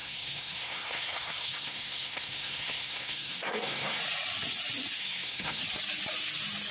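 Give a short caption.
Chopped cauliflower frying in hot oil in a kadai: a steady sizzle.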